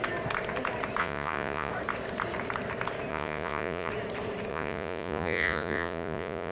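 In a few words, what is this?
horse hoofbeats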